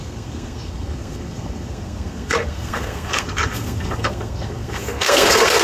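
Extension ladder being moved against a utility pole: a knock a little before midway and a few light clicks, then a loud, rough scraping rattle of the ladder near the end. A low rumble of wind on the microphone runs underneath.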